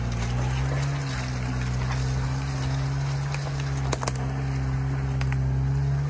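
1993 Subaru Sambar kei truck's 660 cc four-cylinder engine running at steady low revs as the truck drives slowly over a dirt forest trail, the engine note rising a little about a second in and then holding. A couple of sharp clicks about four seconds in.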